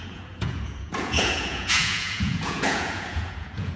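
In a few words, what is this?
squash ball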